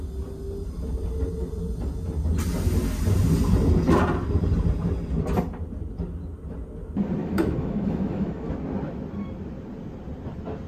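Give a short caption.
Train toilet flushing after its push button is pressed.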